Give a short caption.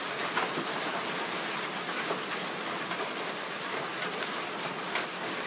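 Hailstorm.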